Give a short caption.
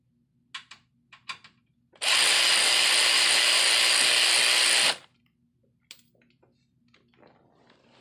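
Power ratchet spinning out the bolts of a car's under-engine splash shield in three runs.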